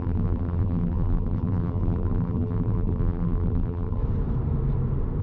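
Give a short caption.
Mercedes-Benz C200 Coupe's turbocharged four-cylinder engine and road noise at a steady cruise, heard from inside the cabin.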